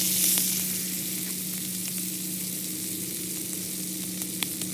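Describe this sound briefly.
Todak (needlefish) pieces frying in butter in a small nonstick pan over a solid-fuel camp stove: a steady sizzle with crackling pops.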